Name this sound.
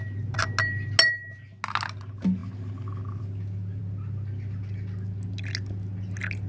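scraping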